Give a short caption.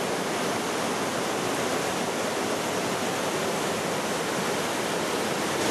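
Whitewater mountain river rushing over rocks in rapids: a steady, loud rush of water that changes tone abruptly a few times.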